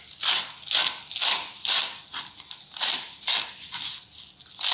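Kitchen knife chopping fresh coriander leaves on a chopping board, a steady cut about twice a second.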